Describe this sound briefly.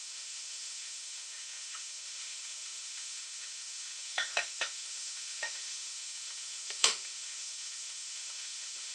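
Cornflour-coated beef strips deep-frying in hot oil in a wok, a steady sizzling hiss. A few sharp clicks and knocks sound over it.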